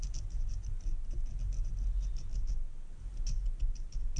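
Small metal pick clicking and scraping in the ring groove of an outboard piston, working at a piston ring stuck in its groove, over a steady low rumble.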